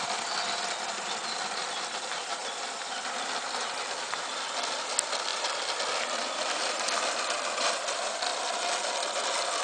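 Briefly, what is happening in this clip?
Gas-fired 45mm gauge live steam model locomotive, a Merlin Monarch 0-4-0 saddle tank, running along garden railway track with a short train. It grows steadily louder as it draws near.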